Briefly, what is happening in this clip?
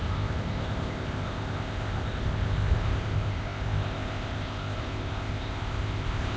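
Steady low mechanical hum of running machinery.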